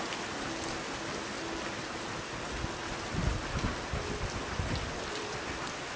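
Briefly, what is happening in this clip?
Heavy rain pouring down onto a street, a steady hiss.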